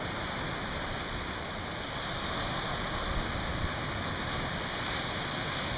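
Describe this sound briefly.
Ocean surf breaking over a flat rock shelf along the shore: a steady, even wash of noise with no single wave standing out.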